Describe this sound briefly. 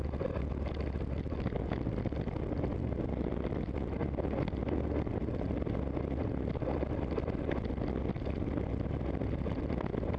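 Steady wind and road rumble on a camera riding a racing bicycle in a pack of cyclists, with a few light clicks.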